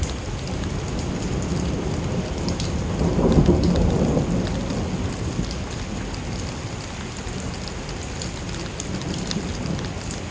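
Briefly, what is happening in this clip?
Thunderstorm.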